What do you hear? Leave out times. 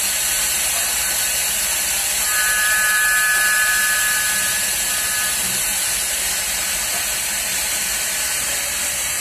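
Profile grinding machine's wheel grinding the tip of a moulding profile cutter under coolant jets.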